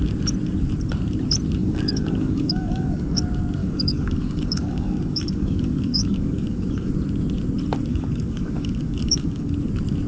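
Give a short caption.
Steady low rumble of wind on the microphone, with many short, high chirps of small birds scattered through.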